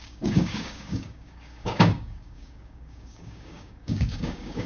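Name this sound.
trading cards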